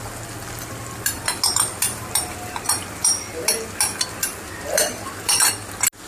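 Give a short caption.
Julienne-cut marinated chicken strips sizzling steadily in oil in a non-stick frying pan while a spatula stirs and scrapes them around.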